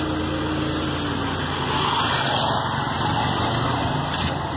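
Motor vehicle engine running with a steady low hum. A louder rush of noise swells about two seconds in and eases off about a second later.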